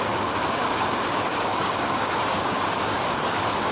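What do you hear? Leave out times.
A stream rushing steadily: an even, unbroken hiss of running water.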